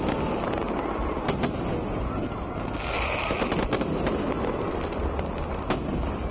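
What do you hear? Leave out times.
New Year fireworks display going off continuously, many sharp pops and bangs over a low rumble, with crowd voices.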